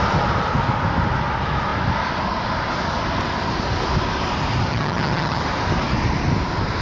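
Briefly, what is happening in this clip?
Wind buffeting the microphone in uneven low gusts over a steady hiss of road traffic.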